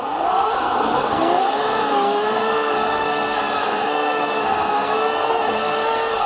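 EGO Power+ CS1804 56-volt brushless battery chainsaw spinning up with a rising whine, then running steadily as it cuts through a stump close to the ground. Near the end its pitch falls away and it stops.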